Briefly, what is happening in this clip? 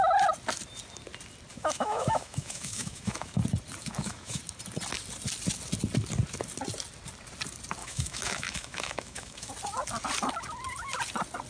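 Backyard hens clucking as they scuffle and peck over a slice of pizza.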